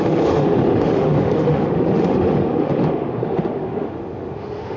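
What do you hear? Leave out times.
Explosive demolition of a reinforced-concrete cooling tower: a dense crackle of blasting charges over a continuous rumble.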